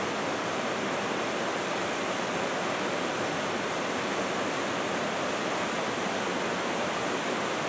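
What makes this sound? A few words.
creek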